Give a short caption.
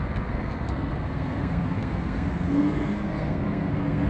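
Steady low rumble of city traffic mixed with wind on the microphone.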